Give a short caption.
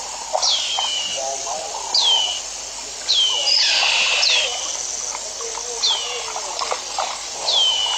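Wild birds calling in bush.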